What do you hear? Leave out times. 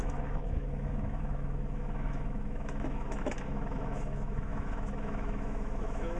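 Helicopter circling overhead: a steady, loud, low rotor and engine drone that goes on without a break.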